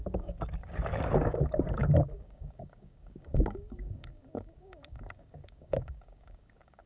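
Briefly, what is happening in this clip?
Underwater sound through an action camera's waterproof case, muffled: faint scattered clicks and knocks.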